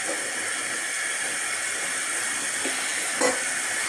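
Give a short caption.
Shrimp and potato curry bubbling and sizzling in a pan as its added water comes to the boil: a steady hiss.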